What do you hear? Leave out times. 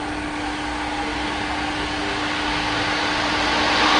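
Outdoor ambience with a car passing.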